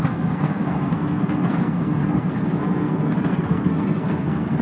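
Small ride-on park railway train running along its track: a steady low rumble and hum from the locomotive and the wheels on the rails, with a few faint clicks.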